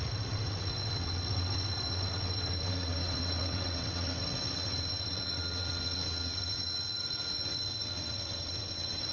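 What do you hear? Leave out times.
Freight train passing on a curve.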